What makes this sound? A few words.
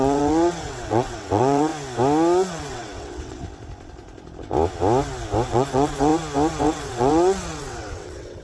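chainsaw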